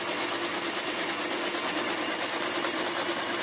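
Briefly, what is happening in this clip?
Silvercrest SKM 550 B1 food processor running steadily with its fine shredding disc, shredding carrot. Its motor makes a constant hum and a high whine.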